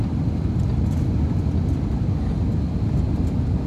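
Steady low rumble of a passenger aircraft's engines.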